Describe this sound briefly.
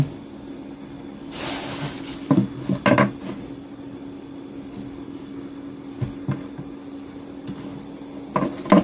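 A clamp meter, its test leads and a large cylindrical LiFePO4 cell being handled and set down on a plywood tabletop.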